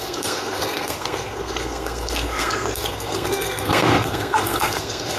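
Tamarind water poured from a steel bowl into a pan of simmering curry, a faint liquid splashing. About four seconds in comes a sharp knock, the loudest sound, followed by a couple of lighter taps.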